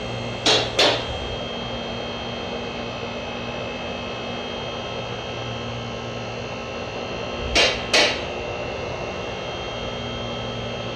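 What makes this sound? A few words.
car lift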